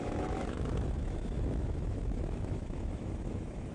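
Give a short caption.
KTM adventure motorcycle's engine accelerating, heard from the rider's seat with wind rushing over the microphone.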